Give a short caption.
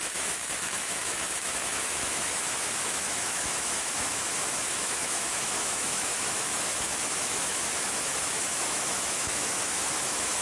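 Crackling conic firework fountain burning.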